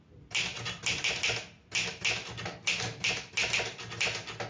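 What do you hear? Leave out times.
Olivetti Studio 46 manual typewriter being typed on.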